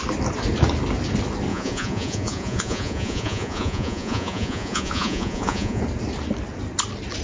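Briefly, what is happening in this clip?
A person chewing food, with mouth smacks and many short sharp clicks scattered throughout.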